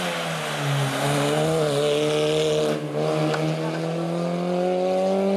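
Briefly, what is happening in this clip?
Small Peugeot hatchback race car's engine revving hard, its pitch climbing and dropping again and again as it accelerates and slows between cones, with several sharp rev blips.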